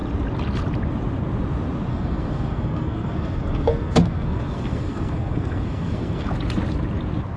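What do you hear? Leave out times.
Steady low rumble of open-air background noise, with a few sharp clicks and knocks from fishing gear on a kayak.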